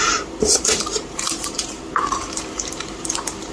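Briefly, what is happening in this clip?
Light clicks, crackles and scrapes from handling a plastic resin mixing cup and wooden stir stick with nitrile-gloved hands.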